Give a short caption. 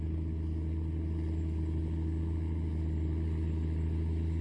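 Case IH Quadtrac tracked tractor's diesel engine working steadily under load while pulling a plough: a low, even drone.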